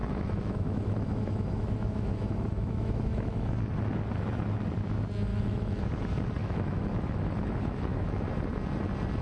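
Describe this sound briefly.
DJI Phantom quadcopter's four electric motors and propellers running with a steady buzzing whine, heard close up from the camera mounted on the drone, over a rush of air. The pitch shifts slightly a few times.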